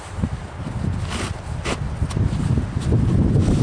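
Wind buffeting the microphone with a low rumble that builds toward the end, over a few short rustles of rope being drawn through by hand as a knot is tied.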